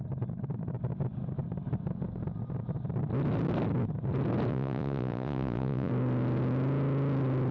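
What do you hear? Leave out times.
Racing jet boat's engine running hard at speed, heard from on board, with wind buffeting the microphone and water noise.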